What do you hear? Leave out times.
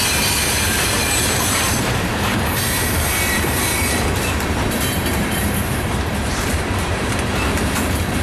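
A loaded coal train's hopper cars rolling past, with steady wheel-on-rail noise and some faint wheel squeal.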